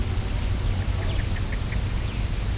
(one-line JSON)
{"title": "Zakynthos, Řecko - birds calls", "date": "2015-06-11 16:01:00", "description": "Birds call late afternoon under the former quarry.", "latitude": "37.74", "longitude": "20.93", "altitude": "240", "timezone": "Europe/Athens"}